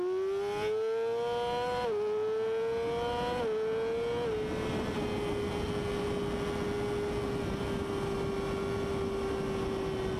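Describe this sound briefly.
Yamaha YZF-R6's 600 cc inline-four engine screaming at high revs on track.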